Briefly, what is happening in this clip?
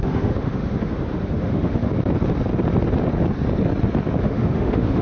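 Diesel car driving along an asphalt road: steady low road and engine noise, with wind buffeting the microphone.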